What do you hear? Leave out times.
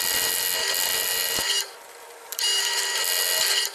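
Small bench mill, converted from a drill press, running under load with a steady motor whine while a twist drill bores into a thick round metal disc.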